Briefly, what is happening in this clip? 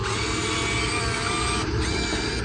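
Small electric motors and gearboxes of a radio-controlled dump truck whining. The whine shifts in pitch and stops briefly a few times, as the drive and tipping motors start and stop.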